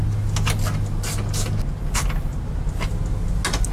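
A few irregular sharp clicks from a small hand ratchet and tool handling as screws are tightened into a plastic grille, over a steady low hum that fades about two seconds in.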